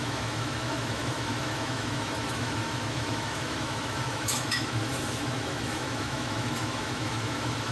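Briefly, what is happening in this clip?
Kitchen range hood fan running steadily over a gas-stove grill.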